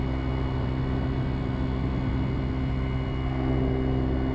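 Kymco Agility 50 scooter's 50cc engine running steadily at cruising speed, with a steady engine note and growing a little louder about three and a half seconds in.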